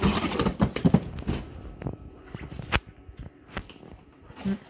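Cardboard boxes and packaged figures being handled and moved: a busy run of knocks and rustles for about two seconds, then a few separate knocks.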